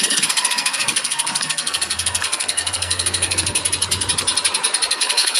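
Roundhouse Vale of Rheidol 16mm-scale live-steam locomotive running under way, its exhaust giving a fast, even chuff with hiss. A low hum joins about one and a half seconds in.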